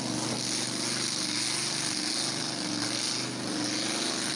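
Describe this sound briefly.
Engine of a modified pulling tractor working hard as it drags a weight-transfer sled.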